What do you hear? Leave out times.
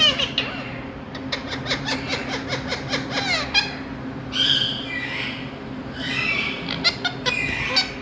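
Indian ringneck parrots (rose-ringed parakeets) calling: a string of squawks, chirps and chatter.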